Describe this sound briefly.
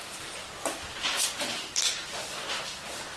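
A few brief, soft rustles and clicks of paper being handled, as Bible pages or script sheets are turned while a passage is looked up.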